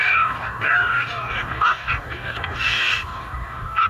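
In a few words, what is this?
diver radio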